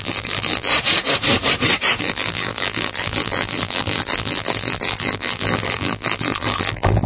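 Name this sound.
hand saw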